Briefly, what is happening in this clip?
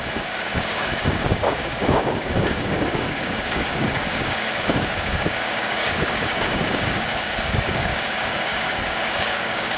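Strong, gusty wind buffeting the microphone: irregular low rumbling gusts over a steady rushing hiss.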